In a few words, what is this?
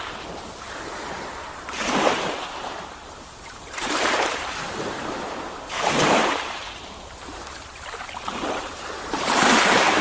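water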